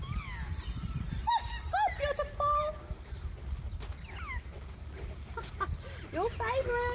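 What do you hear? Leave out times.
Birds calling outdoors.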